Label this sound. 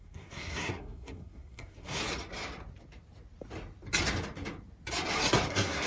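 rubbing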